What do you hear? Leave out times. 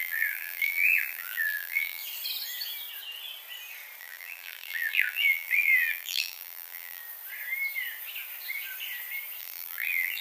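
Small birds chirping and twittering in a busy, overlapping chorus that swells and thins, over a steady high hiss.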